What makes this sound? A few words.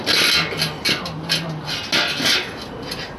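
bicycle spokes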